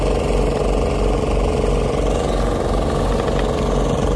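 An engine aboard a wooden fishing boat running steadily at a low idle, with a regular low throb under an even mechanical drone.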